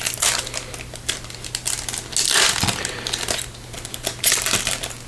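Foil wrapper of a Japanese Pokémon booster pack crinkling and tearing as it is opened, in short bursts, loudest about two and a half seconds in.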